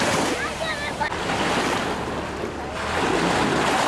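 Small waves washing onto a sandy beach in calm bay water, the surge swelling briefly near the start and again near the end, with faint distant voices.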